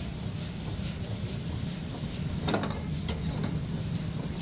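Gas wok burner running with a steady low rush under chicken sizzling in an iron wok, and a metal ladle scraping and knocking against the wok a few times, most sharply a little after two seconds in.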